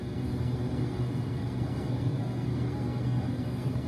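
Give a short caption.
Train door-closing warning.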